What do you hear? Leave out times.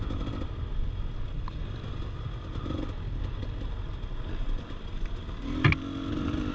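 Dirt bike engine running while being ridden, the revs rising in short bursts several times between steadier stretches.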